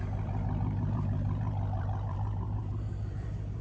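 Car engine idling steadily, a low even hum.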